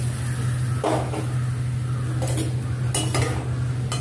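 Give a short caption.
Metal spoon clinking against a steel wok as raw banana koftas are stirred into simmering gravy.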